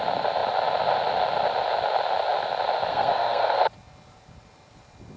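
Loud, steady hiss like an open two-way radio channel, which cuts off abruptly about three and a half seconds in and leaves only faint wind noise on the microphone.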